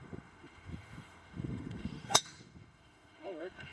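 A golf driver striking a golf ball: one sharp, crisp crack about two seconds in.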